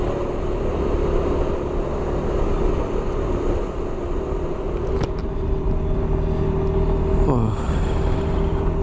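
Suzuki Burgman 400 scooter's single-cylinder engine running at a steady cruise, heard under wind and road noise on a helmet microphone. There is a single sharp click about four and a half seconds in.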